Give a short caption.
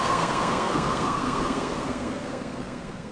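A steady rushing noise like rain or surf.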